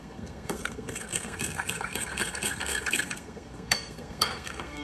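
A metal utensil stirring instant mashed-potato powder into hot water and milk in a glass bowl: quick light clinks and scrapes against the glass, with two sharper clicks about four seconds in.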